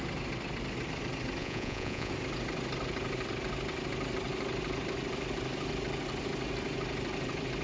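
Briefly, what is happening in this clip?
Heavy fire trucks' diesel engines idling steadily, a low rumble.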